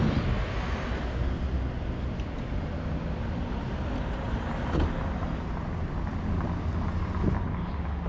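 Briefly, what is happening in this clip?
City street traffic: a motor vehicle's engine running steadily close by over a constant urban background rumble, with a few light knocks.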